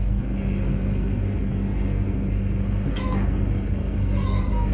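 A cat meows twice, about three seconds in and again about a second later, the first call falling in pitch and the second held level, over a steady low hum.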